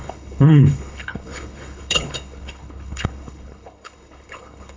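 Knife and fork clinking and scraping on a plate a few times as food is cut and picked up. Just under a second in there is a short, loud voiced cry that rises and falls in pitch, the loudest sound here.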